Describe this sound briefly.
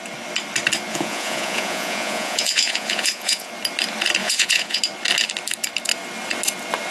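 Steel transmission parts clinking as they are handled: the T56 reverse idler gear with its new needle bearing and its mounting bracket, worked by hand and set into the aluminium tail case.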